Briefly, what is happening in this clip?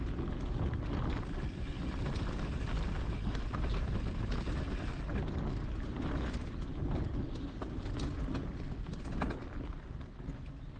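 Mountain bike rolling along dirt singletrack: a steady rush of wind on the microphone over tyre noise, with frequent clicks and rattles from the bike over bumps.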